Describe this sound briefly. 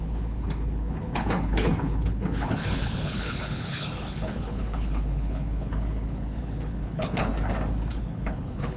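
Diesel engine of a 22-ton Volvo excavator running steadily while digging.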